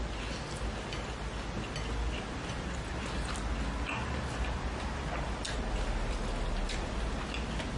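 Scattered soft clicks of eating, from chewing and from fingers kneading a ball of sticky rice, over a low steady hum.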